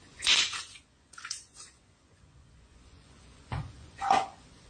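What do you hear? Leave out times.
Slime and containers handled over a glass dish.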